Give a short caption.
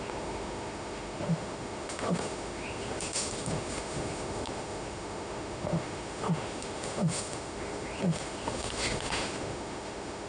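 Black bear moving close through forest undergrowth: scattered sharp snaps and crackles of twigs and brush.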